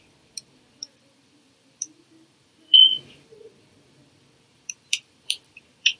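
Computer keyboard keys tapped: a few scattered single clicks, then a quick run of keystrokes near the end. About two and a half seconds in comes one louder, short ringing ping, the loudest sound.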